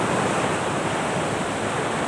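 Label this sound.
surf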